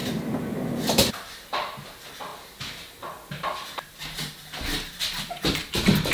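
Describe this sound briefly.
Knocks and clatter of a Creality CR-10 Max 3D printer's metal frame being handled and set down on a workbench.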